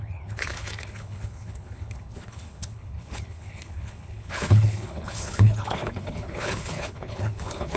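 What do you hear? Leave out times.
Wooden spoon stirring thick tomato sauce in a large metal pot, scraping and clattering.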